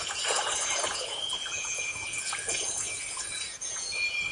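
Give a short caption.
Tropical forest ambience: many insects and birds calling in short, high chirps and trills throughout.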